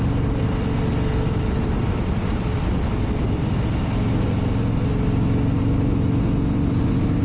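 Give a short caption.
Harley-Davidson Fat Boy Lo's V-twin engine running at a steady cruise, its pitch shifting only slightly, with a steady rush of noise around it.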